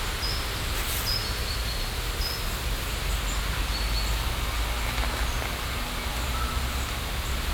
kinzweiler, kinzweiler burg, weg unter bäumen
nachmittags unter birken und weiden auf weg zur burg, leichte winde bewegen die umgebenden blätter, verkehr von der strasse im hintergrund
soundmap nrw: social ambiences, topographic field recordings